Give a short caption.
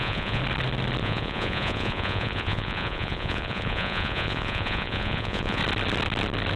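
Go-kart engine heard from onboard at racing speed, running loud and steady, its pitch rising and falling as the kart accelerates down the straights and slows for the corners.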